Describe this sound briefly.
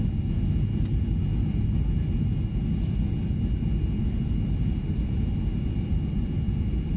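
Cabin noise inside a Boeing 737-800 during landing: the steady low rush of airflow and the CFM56 jet engines, with a faint steady whine above it, unbroken as the aircraft comes down and rolls out on the runway.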